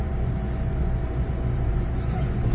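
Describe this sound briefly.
Tsuen Wan Line M-Train electric metro train running, heard inside the passenger car as a steady rumble.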